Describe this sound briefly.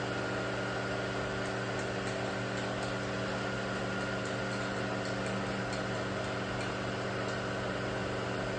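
Sharp HMV CNC knee mill running, a steady machine hum with several held tones.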